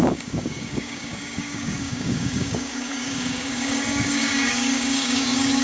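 Alien X quadcopter's four brushless motors and propellers humming in a steady tone, growing slightly louder as it flies in low. Gusts of wind noise on the microphone during the first three seconds.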